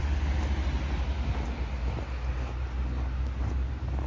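Outdoor ambience: a steady low rumble of road traffic, with a few faint ticks.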